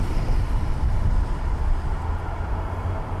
Rivierenbuurt-Zuid, The Hague, The Netherlands - trams
recording tram sounds